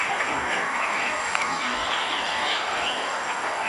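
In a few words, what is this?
duck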